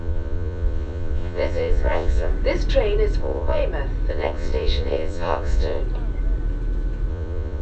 Branksome Hill Rd, Poole, Bournemouth, UK - Quiet Coach Meditation, Branksome to Poole
A ten minute meditation sitting on the Quiet Coach of a train from London Waterloo to Weymouth. (Binaural PM-01s with Tascam DR-05)